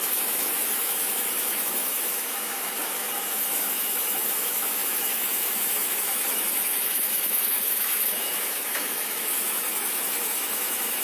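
QH850 small-box crash-lock-bottom folder gluer running: a steady, even mechanical running noise with a strong hiss.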